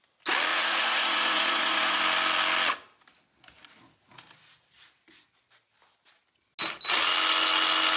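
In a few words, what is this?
jigsaw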